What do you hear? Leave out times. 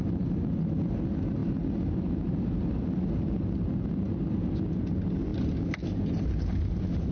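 Loud, steady low rumble of airliner cabin noise (Airbus A320-family engines and airflow) during the landing.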